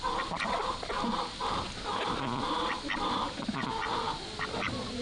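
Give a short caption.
Indian Runner ducks quacking in short, irregular calls.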